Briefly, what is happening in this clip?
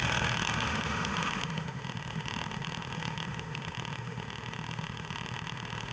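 Motorcycle engine running steadily at low road speed with wind noise.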